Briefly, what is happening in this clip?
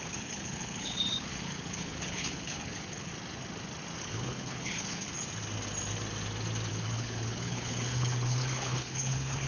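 Busy road traffic heard from a moving vehicle: a steady mix of engines and tyre noise.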